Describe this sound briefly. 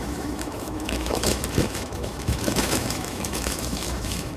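Clear plastic shrink-wrap being torn and peeled off a Blu-ray case, crinkling, with scattered sharp clicks and knocks as the case is handled.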